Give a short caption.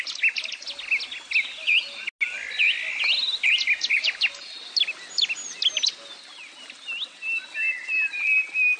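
Small birds chirping and trilling almost without pause, with many quick whistled notes and fast repeated trills overlapping, over a faint steady hiss.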